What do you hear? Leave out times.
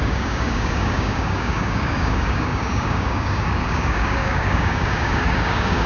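Steady road traffic noise: a continuous city-street rumble of passing vehicles.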